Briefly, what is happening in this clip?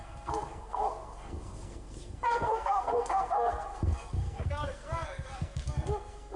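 Squirrel dog barking in short, repeated bunches at a tree where it has treed a squirrel.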